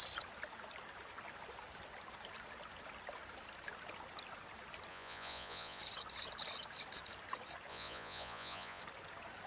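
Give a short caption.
Olive-backed sunbird giving its rapid chattering call ('crecetan').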